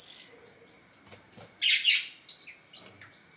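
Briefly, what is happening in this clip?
Oriental magpie-robins, a nestling and its parent, calling.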